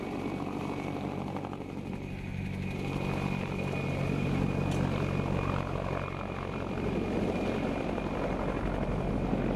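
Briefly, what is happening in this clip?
Helicopter flying low overhead.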